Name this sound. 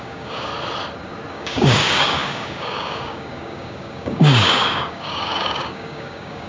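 breathing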